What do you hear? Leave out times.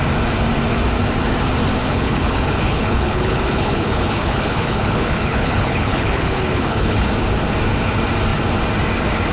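Steady rush of air around the canopy of a Jantar Std. 2 fiberglass glider in flight. A faint variometer tone slides up and down in pitch now and then, tracking the glider's climb and sink.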